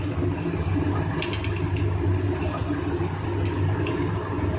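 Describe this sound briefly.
Thick chickpea-and-pea curry gravy simmering and bubbling in a pan while a wooden spatula stirs it, with scattered light clicks of the spatula against the pan over a steady low hum.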